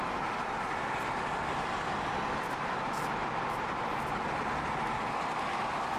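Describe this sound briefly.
Steady road noise of a car cruising at freeway speed, heard from inside the cabin: a constant rush of tyres, wind and engine with no break.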